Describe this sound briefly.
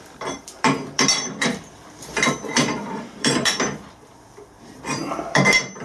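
Steel Whitworth ring spanner clinking against the nuts and threaded rods of a bearing puller as it is fitted and swung round again and again to tighten the nuts.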